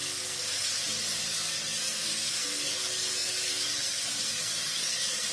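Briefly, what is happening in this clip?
Tap water running steadily into a sink.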